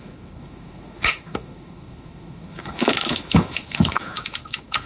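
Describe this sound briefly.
Torque wrench on the BMW N54 vacuum pump bolts.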